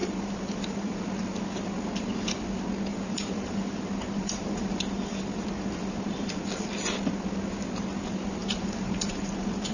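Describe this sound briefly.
Eating by hand: chewing and short wet mouth clicks, with fingers squishing rice on the plate, as irregular scattered clicks over a steady low hum.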